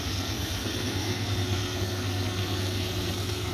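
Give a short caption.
Diesel-electric freight locomotives passing at close range with their engines running, a steady low drone mixed with the rumble of the train on the rails.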